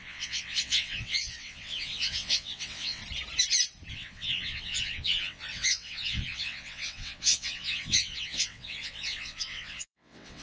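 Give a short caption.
Hand-fed baby parrot chirping rapidly and insistently in long high-pitched runs with short pauses, the begging calls typical of a chick being hand-reared.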